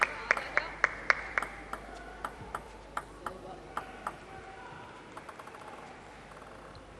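A run of sharp taps, about three a second, growing fainter and sparser, with a quick patter of faint ticks about five and a half seconds in.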